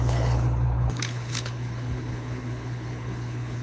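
Steady low hum of room noise that changes abruptly about a second in, followed by two short crisp clicks or rustles, then quieter room tone.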